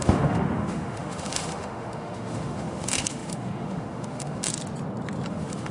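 Fire being lit in a small steel fire pit: a noise that starts suddenly and stays steady, with many crackles and pops through it as the fuel catches.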